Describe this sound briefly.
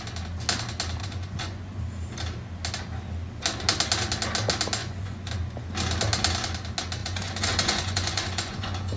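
Wire pet playpen rattling and clicking in quick runs as kittens paw and climb at its bars and a cat-teaser wand knocks against them.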